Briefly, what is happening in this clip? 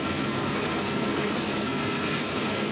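Air France Airbus A380's four Engine Alliance GP7200 turbofans running at taxi power as the airliner rolls past.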